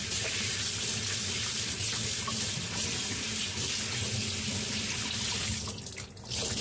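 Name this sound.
water tap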